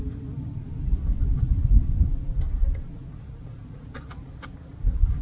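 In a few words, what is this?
paintbrush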